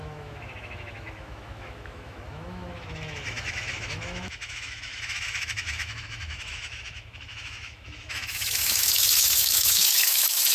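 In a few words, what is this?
stream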